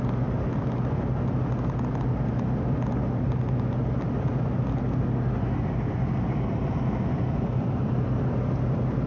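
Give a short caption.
Car interior noise while cruising at a steady speed on a motorway: a constant low drone with road and wind noise, unchanging throughout.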